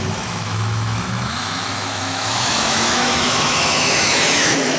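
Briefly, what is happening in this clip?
Monster truck's supercharged V8 engine revving hard as the truck accelerates.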